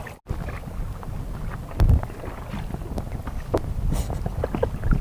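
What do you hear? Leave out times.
Wind rushing on the microphone at sea, with scattered knocks and splashes around a small wooden outrigger canoe.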